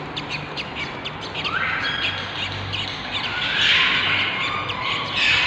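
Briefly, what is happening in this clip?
Budgerigar hen and her days-old chicks calling.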